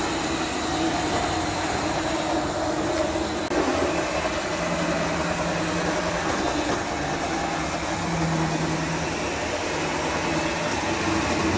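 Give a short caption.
Model railway locomotive running along the track.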